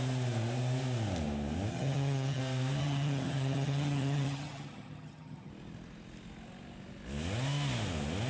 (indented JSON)
{
  "title": "berlin, gropiushaus - wood cutting",
  "date": "2011-08-03 17:45:00",
  "description": "worker cutting wood in the inner yard of gropiushaus, berlin",
  "latitude": "52.43",
  "longitude": "13.47",
  "altitude": "47",
  "timezone": "Europe/Berlin"
}